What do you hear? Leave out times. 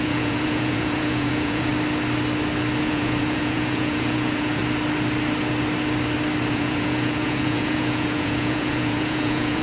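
Steady whirring hum of the 2004 Nissan 350Z's electric fan running during the ECU flash with the ignition on and the engine off.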